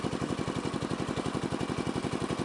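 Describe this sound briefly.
An engine running steadily at a constant speed.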